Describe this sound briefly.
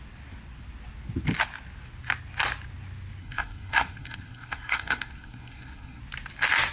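Layers of a 3x3 speedcube being turned quickly by hand: sharp plastic clacks in irregular flurries.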